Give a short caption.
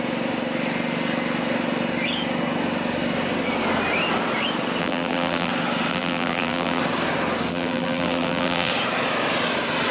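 A Boeing 737-300 on final approach.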